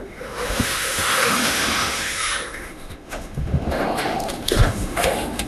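Pencil scratching a long line along a ruler on sheet metal, a steady scratchy hiss lasting about two seconds, then scattered light clicks and taps as the ruler and metal piece are handled.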